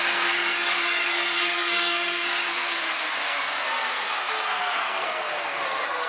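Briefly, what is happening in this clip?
Erbauer router fitted with a 12.7 mm Trend round-over bit running at speed and cutting a rounded edge into a southern yellow pine shelf: a steady high whine over the rasp of the cut.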